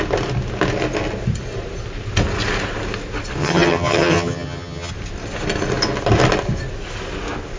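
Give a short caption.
Steel rolling pin pressed and rolled back and forth over crushed Nexo chalk, crunching and scraping as it grinds the lumps into powder.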